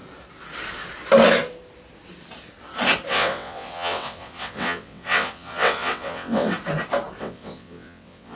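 Knife cutting pizza on a metal tray. A single clink of the blade on the tray about a second in rings briefly, then comes a run of short scraping cutting strokes.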